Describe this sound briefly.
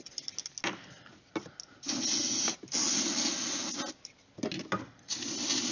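Aerosol can of starting fluid spraying in several bursts.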